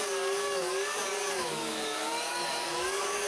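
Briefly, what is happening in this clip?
McCulloch electric chainsaw cutting into an old wooden beam with a dull chain.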